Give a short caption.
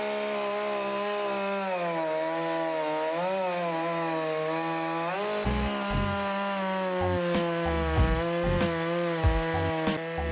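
Makita two-stroke petrol chainsaw running at high revs, cutting wood: the engine note sags each time the chain bites and picks up again as the load eases.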